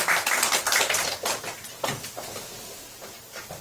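A small audience clapping, dense at first and thinning out over the following few seconds.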